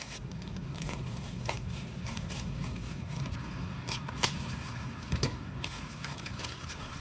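Plastic mailing pouch crinkling as it is handled and cut open with scissors, with two sharp snips a little past the middle.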